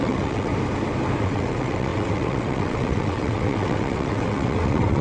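An engine running steadily, a low, even hum.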